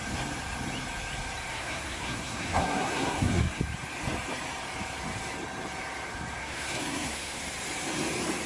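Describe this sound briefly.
Eco Rinse pressure washer wand spraying water onto a car at a low 1,100 PSI: a steady hiss with a steady whine in it from the machine.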